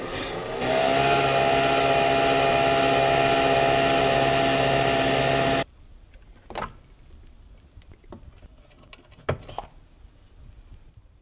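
Nespresso capsule coffee machine brewing into a mug: a steady pitched motor whir that settles into a constant pitch about half a second in and cuts off sharply around five and a half seconds in. A few light knocks and clinks follow as the sugar jar's wooden lid is handled.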